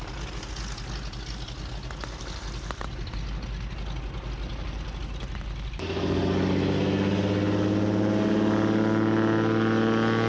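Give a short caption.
Single-engine floatplane's propeller engine. It starts as a rough, distant hum while the plane taxis on the water.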